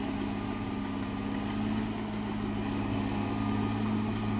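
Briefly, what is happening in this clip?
Caterpillar D6R XL crawler bulldozer's diesel engine working steadily.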